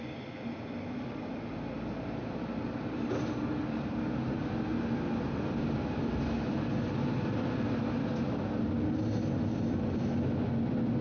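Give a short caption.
Diesel railcar idling at a station stop with a steady hum.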